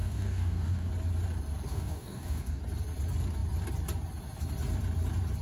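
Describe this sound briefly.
Engine of a vintage car running steadily with a low drone as the car drives slowly, heard from inside the cab.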